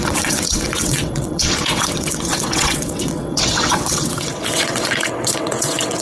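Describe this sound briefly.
Wet squelching and smacking of a bare hand kneading chicken pieces into yogurt and spices in a stainless steel bowl, in irregular short bursts.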